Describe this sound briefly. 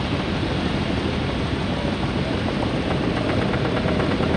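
1911 triple-expansion marine-type steam engine being started by its donkey engine: the machinery runs with a dense, rapid, rhythmic clatter and chuffing.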